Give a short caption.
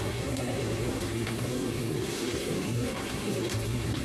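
Steady interior running noise of a passenger coach on a moving train: a low rumble and hum, with scattered sharp clicks and rattles.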